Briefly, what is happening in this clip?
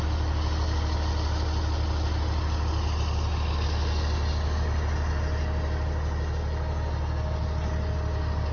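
Diesel engine of a Komatsu WA500-1 wheel loader idling steadily, heard from inside the cab.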